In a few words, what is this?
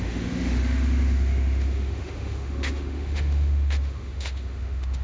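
car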